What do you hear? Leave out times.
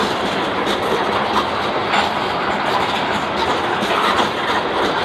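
CSX covered hopper cars of a grain train rolling past at close range: a steady rumble of steel wheels on rail, with a few sharp clicks as wheels cross rail joints.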